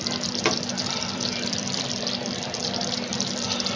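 Korma gravy bubbling and crackling in the pan, its masala fully fried with the oil separated on top. A single soft knock about two-thirds of a second in, as a kebab is set into the gravy.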